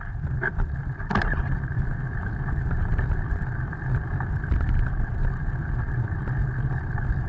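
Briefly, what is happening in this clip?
Steady road noise on a wet bridge deck.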